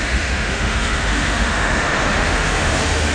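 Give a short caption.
Steady low traffic rumble.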